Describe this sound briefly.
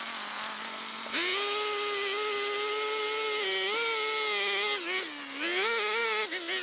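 Hyundai HYEA5200X two-stroke petrol earth auger idling steadily.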